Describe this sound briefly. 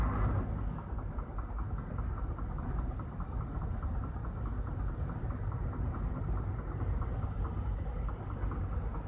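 Steady road and engine noise of a car cruising at highway speed, heard from inside the cabin as a continuous low rumble.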